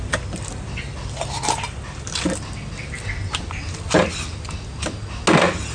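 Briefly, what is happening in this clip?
Steel meat cleaver chopping raw chicken through bone on a wooden chopping board.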